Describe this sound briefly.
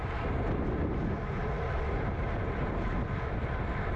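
Steady, loud wind rush over the microphone of a bicycle-mounted camera, from a road bike riding at race speed.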